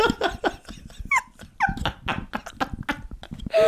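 A man and a woman laughing hard: rapid breathy bursts that thin out about half a second in, broken by a couple of high, squeaky wheezes.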